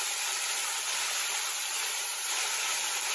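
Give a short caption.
Shallow creek water running steadily over small rock ledges and cascades.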